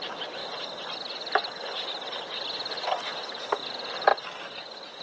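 Outdoor wildlife ambience: a high, rapid chirring trill repeating in short runs, with a few sharp knocks about one and a half seconds in and twice near the end.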